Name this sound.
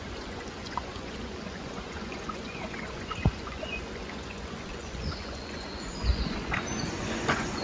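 stream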